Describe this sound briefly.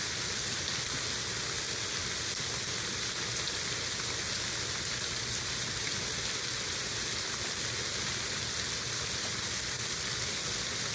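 Heavy rain pouring down steadily: a dense, even hiss of drops with faint scattered ticks of individual drops hitting nearby surfaces.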